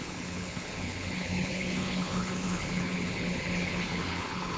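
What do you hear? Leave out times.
CrossCountry Class 170 Turbostar diesel multiple unit pulling away under power: a steady diesel engine drone with a low hum, over wheel and rail noise.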